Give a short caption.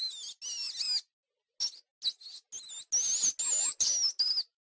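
A small animal's high-pitched squeaks and chirps.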